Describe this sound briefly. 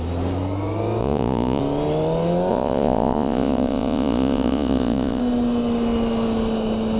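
Dirt bike engine running at low revs.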